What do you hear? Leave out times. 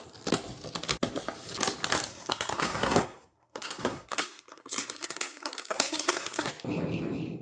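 Clear plastic blister packaging being cut open and handled, crackling and crinkling in two long stretches as an action figure is pried out of its tray.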